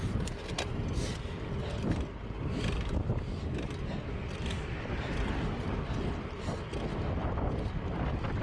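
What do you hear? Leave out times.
Wind buffeting an action camera's microphone as a bicycle is ridden fast on a paved road, with the tyres rolling on asphalt and occasional knocks from bumps.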